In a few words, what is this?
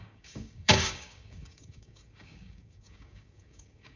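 watch tools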